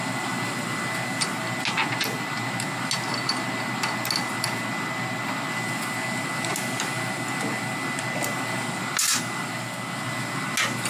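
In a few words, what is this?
drill chuck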